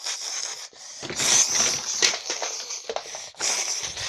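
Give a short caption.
Rustling and rubbing right against the microphone, with scattered clicks, as the camera is handled with its lens covered.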